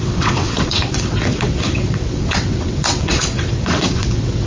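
Hands stretching and squishing slime, making scattered faint clicks and pops. The sharpest click comes about three seconds in.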